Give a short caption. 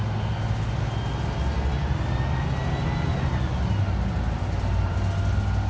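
Mercedes-Benz O405G Hispano Habit articulated bus driving, heard from inside the passenger cabin.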